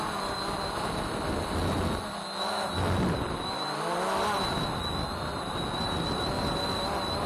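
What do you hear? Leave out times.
Walkera Voyager 3 quadcopter's electric motors and propellers running steadily in flight, a dense whir with a thin high whine on top.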